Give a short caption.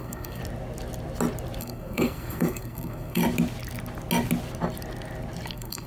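Metal fork clinking and scraping against a ceramic bowl and plate while picking at food.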